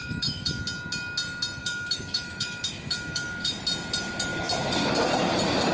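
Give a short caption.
Safetran mechanical crossing bells ringing with rapid, even strikes.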